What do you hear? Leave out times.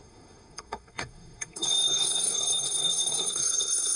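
A few sharp clicks.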